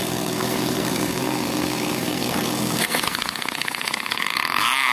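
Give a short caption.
Small model-aircraft engines running at high revs with a steady buzz.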